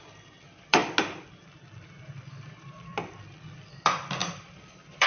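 A lid being set on a kadhai of sweet rice: about six sharp clinks of lid against pan, some in quick pairs, the last one ringing on briefly.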